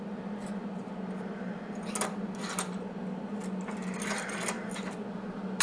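A steady electrical hum from workshop equipment, with a few light metallic clicks and a sharp metal clatter near the end as the weld-built-up knife part and tools are handled.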